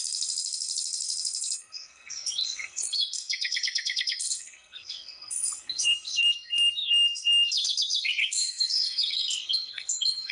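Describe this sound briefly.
Nightingale singing a run of varied phrases: fast trills and strings of rapidly repeated notes.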